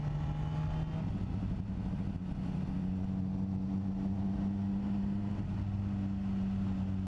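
BMW sport motorcycle's engine running steadily on the road, recorded on board with wind on the microphone; its pitch steps up about a second in and then holds.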